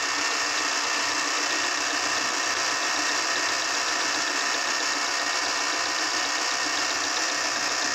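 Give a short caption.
Motor-driven meat grinder running steadily: a constant mechanical hum with a few steady whining tones as it forces soft jelly, gum and rice cake through its cutting plate.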